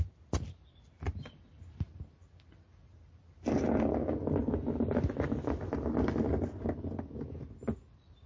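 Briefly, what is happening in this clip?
Kitten play with a feather wand toy on carpet: scattered light taps and clicks.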